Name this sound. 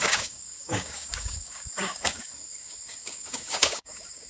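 rustling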